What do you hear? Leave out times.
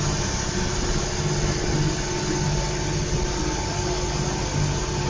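Sightseeing boat's engine running steadily under way, a low hum with an even wash of noise over it.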